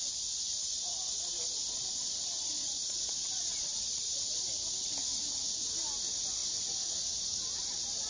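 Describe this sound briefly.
Water jets of a large fountain spraying: a loud, steady, high hiss, with scattered voices of people faint beneath it.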